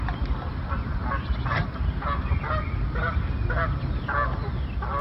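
Geese honking repeatedly, a rapid series of short calls.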